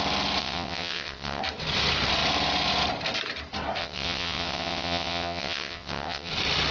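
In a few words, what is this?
sewing machine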